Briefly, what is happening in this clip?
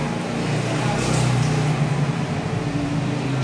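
Steady low droning hum under a noisy background.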